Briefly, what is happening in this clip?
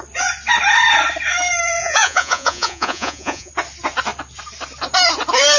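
Chickens calling: roosters crowing and hens clucking.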